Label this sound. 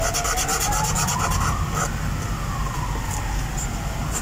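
marker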